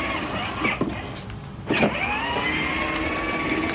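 A small electric motor in a toy whining steadily. It fades out about a second in, with a few light knocks, then spins back up with a rising whine about two seconds in.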